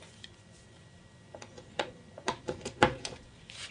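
Light clicks and knocks of a small satellite speaker and its cables being handled and set down on a wooden table: quiet for the first second and a half, then a scatter of short sharp ticks, the loudest about three seconds in.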